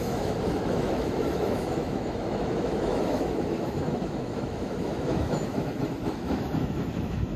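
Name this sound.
subway train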